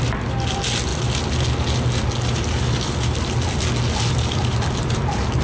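Steady low hum and rushing noise of kitchen equipment, with one sharp knock about a third of a second in and light clatter of a knife and ingredients being handled on a wooden cutting board.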